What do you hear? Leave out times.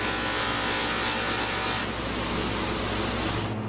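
An electric grinder's motor hums.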